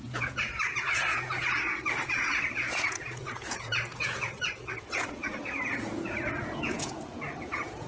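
Birds calling: a rapid chatter of many short, downward-sliding notes, with a steady low hum beneath and a few sharp clicks.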